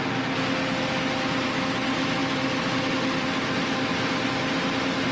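Ship's emergency diesel generator running steadily on load: an even mechanical din with a constant low hum.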